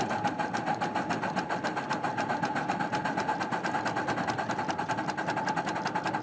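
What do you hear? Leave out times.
Live-steam miniature Mogul (2-6-0) locomotive running along its track with a rapid, even mechanical beat.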